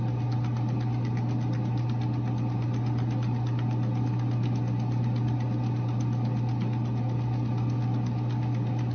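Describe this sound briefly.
Large commercial floor-standing planetary mixer running steadily, its paddle creaming cream cheese and sugar in a stainless steel bowl: a constant, even motor hum.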